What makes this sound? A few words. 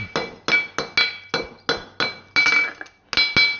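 hammer on anvil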